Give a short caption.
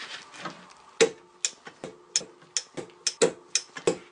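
Hand tools and metal parts being worked on a Ford 8.8 rear differential carrier.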